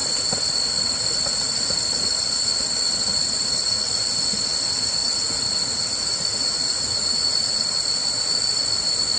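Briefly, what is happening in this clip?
Steady, high-pitched drone of insects calling in chorus, holding one pitch without a break.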